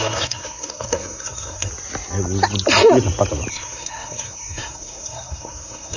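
Steady high-pitched drone of insects, with one short, loud vocal sound about two and a half seconds in.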